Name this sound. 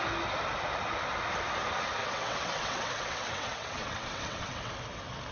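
truck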